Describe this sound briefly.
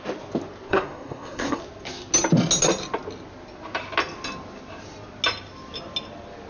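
Hard household objects being handled: irregular clinks, taps and knocks.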